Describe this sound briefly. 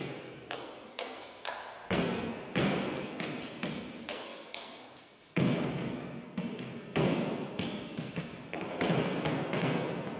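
Flamenco percussion from a seated dancer: heel-and-toe footwork on the stage platform mixed with hand claps and slaps. It comes in uneven bursts, now single sharp strikes, now dense fast runs of taps, each strike ringing on in the room's echo.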